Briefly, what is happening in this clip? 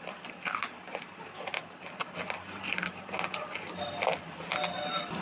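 Close-up biting and crunching of hard, dry lumps of clay (mitti): sharp, irregular crunches in clusters, with quieter chewing between.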